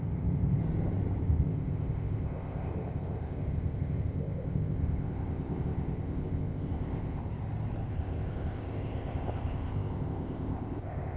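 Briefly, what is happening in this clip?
Steady, loud, low engine rumble of cars and trucks driving through an intersection, classic muscle cars among them.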